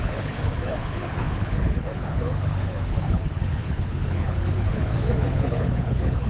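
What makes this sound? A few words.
engine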